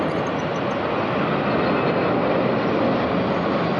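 Steady jet airliner engine noise, an even rushing sound with a faint hum through it and no rise or fall.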